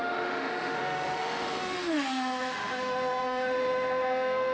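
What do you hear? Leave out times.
Race car engines running hard uphill, one car after another: high-pitched engine notes climb and drop sharply at each gear change.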